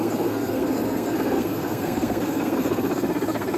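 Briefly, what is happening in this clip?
Mil Mi-8-family transport helicopter coming in to land low overhead.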